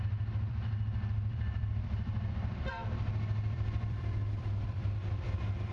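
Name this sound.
freight train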